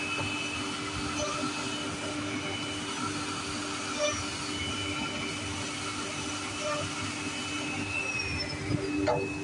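Five-side CNC drilling machine's spindle routing letters into a laminated board: a steady high machine whine over a constant hum and hiss. Near the end a short falling tone and a brief knock.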